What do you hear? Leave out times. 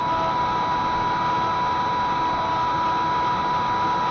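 Brushless X-Foot 2207 2600kv pusher motor and propeller of an S800 Reptile FPV flying wing running at steady cruise throttle: a high, even whine that holds one pitch, over the rush of wind.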